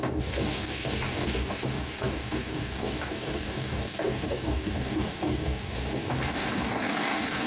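Bosch front-loading washing machine taking in water: a steady hiss of inflowing water with a low rumble. About six seconds in it changes to a brighter rush as water streams into a compartment of the open detergent drawer.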